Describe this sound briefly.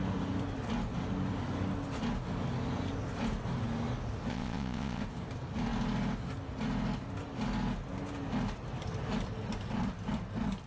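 Heavy diesel truck engine heard from inside the cab, its pitch rising and falling over and over as the manual transmission is shifted through the gears, with frequent knocks and rattles.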